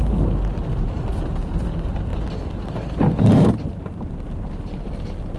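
Rain drops tapping on a car's windshield and roof, heard inside the cabin, over a low steady rumble from the car. About two and a half seconds in, a brief louder rush lasts about half a second.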